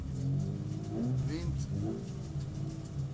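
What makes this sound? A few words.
car engine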